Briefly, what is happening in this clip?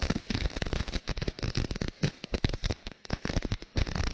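Bulldog Fireworks 'Blue Fish' ground fountain burning: a steady hiss of the spark jet under dense, rapid crackling.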